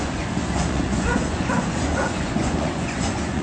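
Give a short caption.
TEP70BS diesel locomotive running light through a station: a steady low rumble with wheels clacking over rail joints.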